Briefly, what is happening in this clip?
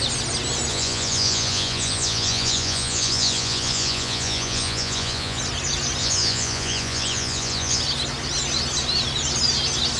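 A flock of white-eyes (Zosterops, pleci) chirping and singing in a dense, unbroken chorus of rapid high notes.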